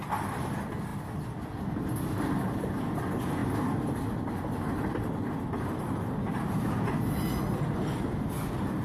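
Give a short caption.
Freight train's well cars with stacked containers rolling past close by: a loud, steady rumble of steel wheels on rail, with clicks and knocks as the wheels pass over rail joints.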